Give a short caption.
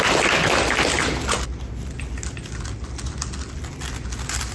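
Plastic 3x3 speedcubes clicking and clattering as they are turned fast.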